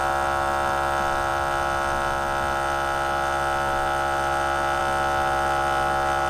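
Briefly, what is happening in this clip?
Outin Nano portable espresso machine's electric pump humming steadily in one unchanging pitch as it pushes heated water through the grounds, extracting an espresso shot.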